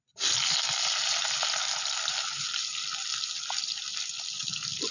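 Chopped onion sizzling as it hits hot vegetable oil in a kadai. The sizzle starts suddenly about half a second in and slowly softens.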